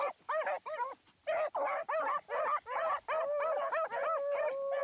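A pack of beagles baying together on a rabbit's trail: rapid short barks from several dogs overlapping, with one long drawn-out bawl near the end.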